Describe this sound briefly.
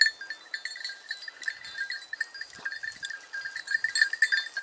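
A bell on a hunting hound's collar jingling quickly and without a break as the dog works through the brush.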